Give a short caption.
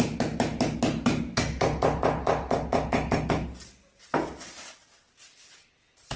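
A flat meat pounder beating a thin slice of roe deer steak flat through plastic film on a plastic cutting board.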